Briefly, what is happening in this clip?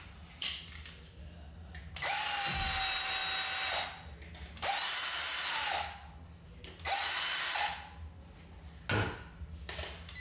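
Cordless drill with a 2.5 mm bit tightening the screws that clamp a multicopter boom into its hub.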